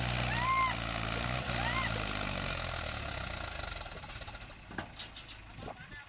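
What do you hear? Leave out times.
Mahindra 475 DI tractor's diesel engine working under load as it hauls a loaded trolley up out of a dug trench.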